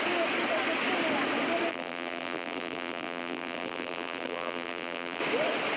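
Steady rush of a small waterfall splashing into a pond, with faint voices of people in the background.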